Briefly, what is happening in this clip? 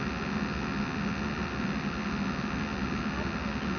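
A 2.5-ton gas package unit running in heating with its burner firing: a steady, even drone of fan and burner noise with a low hum.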